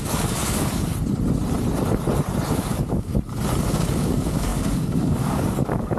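Wind buffeting the camera's microphone at skiing speed, a loud low rumble, with the hiss of skis carving across groomed snow swelling and fading with the turns.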